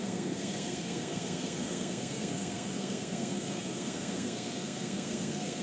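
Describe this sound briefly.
Industrial plant machinery running: a steady, loud mechanical drone with a low hum.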